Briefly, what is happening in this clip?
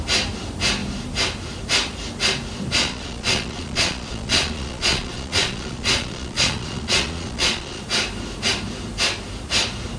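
Kapalabhati breathing.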